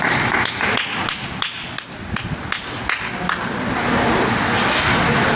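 A run of sharp, evenly spaced claps or knocks, about three a second, that stops about three and a half seconds in. Then a rising rush of noise as the main pack of racing bicycles sweeps into the corner.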